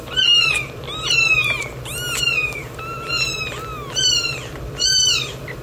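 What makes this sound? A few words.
kitten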